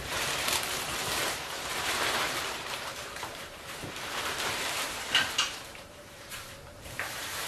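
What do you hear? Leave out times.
A garment bag rustling and crinkling as it is lifted, handled and laid out on the floor, the rustle swelling and fading in waves.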